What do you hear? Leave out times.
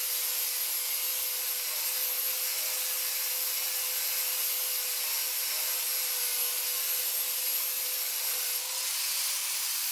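Angle grinder running steadily as its disc grinds the folded edge off a car door skin, a high whine over a hiss.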